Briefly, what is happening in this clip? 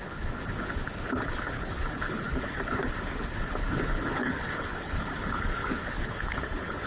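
A few short, faint taps and clicks from a walleye being worked free of a landing net and unhooked, over a low steady background rumble.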